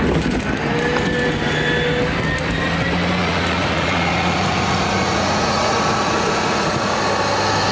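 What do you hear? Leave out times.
Caterpillar motor grader's diesel engine running steadily while the machine works a snowy road.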